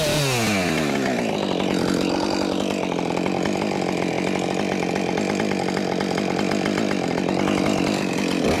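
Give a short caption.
Two-stroke chainsaw being worked through wood.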